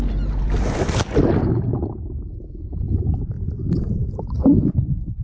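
A diver splashes into the sea off a jet ski about half a second in; after that the sound is muffled underwater rumbling and bubbling from a camera below the surface, with scattered small knocks.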